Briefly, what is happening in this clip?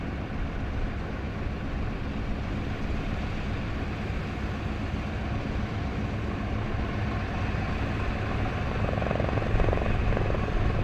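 Twin radial piston engines of a de Havilland Canada DHC-4 Caribou (Pratt & Whitney R-2000 Twin Wasps) running at low power as it taxis, a steady propeller drone that grows gradually louder as the aircraft comes closer.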